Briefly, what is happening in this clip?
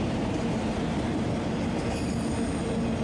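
Empty autorack cars of a freight train rolling past, wheels running steadily on the rails.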